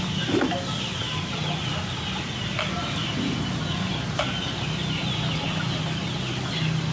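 Chickens clucking, with a steady chatter of high, short chirps. Three sharp knife taps on a wooden cutting board sound as long beans are sliced.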